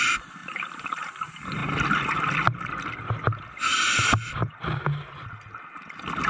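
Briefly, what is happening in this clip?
Scuba breathing through a regulator underwater.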